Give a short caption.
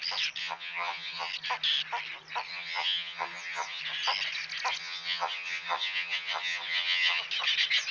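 A large flock of birds calling continuously.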